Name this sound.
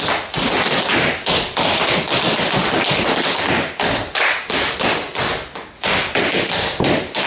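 tap shoes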